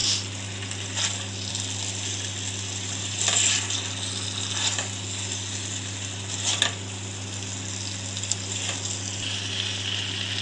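A spoon stirring a thick, saucy paneer and pepper stir-fry in a steel kadhai, with a steady sizzle. The spoon scrapes against the pan now and then.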